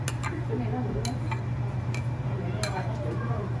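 A ladle tapping and scraping against a bowl and the rim of a soup pot as vegetables are scooped into the broth: about half a dozen sharp, separate clicks over a steady low hum.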